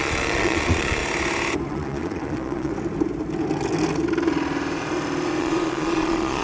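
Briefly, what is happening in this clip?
Bench pillar drill running with a steady motor hum as its bit bores into a white board.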